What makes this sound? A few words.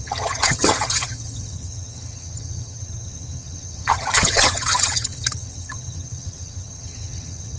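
water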